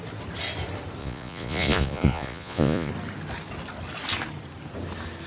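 A handheld phone bumped and rubbed as someone climbs down off a hatchery truck: several short knocks and rustles over a low steady hum.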